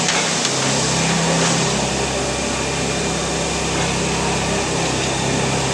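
Steady electric machinery hum, with a deeper layer of hum filling in about half a second in and a few light clicks near the start.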